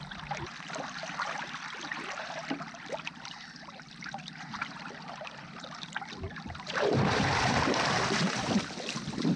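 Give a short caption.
Water trickling and lapping around a kayak, with scattered small clicks.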